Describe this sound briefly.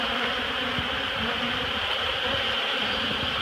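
A large mass of honeybees buzzing steadily around exposed honeycomb from a colony living in a wooden bird house.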